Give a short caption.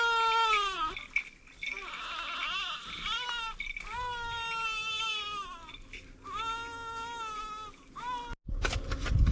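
Infant crying.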